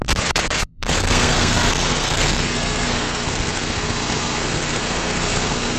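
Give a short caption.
Loud static hiss from an analog FPV video receiver's audio channel.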